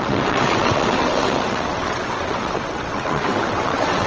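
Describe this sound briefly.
Small waves washing against a rocky shoreline.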